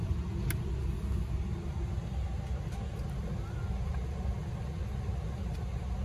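Steady low rumble and airflow hiss inside the economy cabin of a Boeing 777-300ER parked before taxi, with a single sharp click about half a second in.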